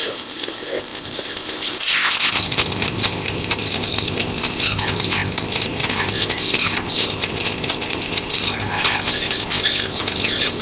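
A laksa spice paste frying in a pot, sizzling and crackling as a wooden spoon stirs and scrapes through it. About one and a half seconds in, the sound turns into a fast, dense crackle of sizzle and scrapes, played back sped up.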